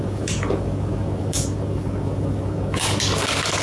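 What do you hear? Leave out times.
A few light isolated clicks.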